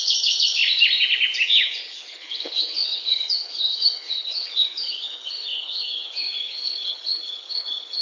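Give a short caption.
Birdsong: several birds chirping and trilling in overlapping phrases that come and go, some with rapid rattling trills and some with thin whistled notes.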